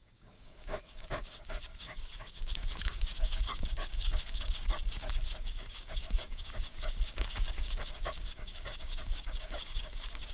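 Dog panting, over a steady low rumble and scattered clicks.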